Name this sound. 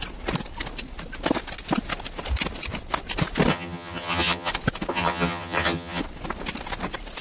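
laptop handling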